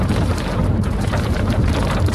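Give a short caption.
Heavy rain drumming on a car's roof and windscreen, with a continuous low rumble underneath.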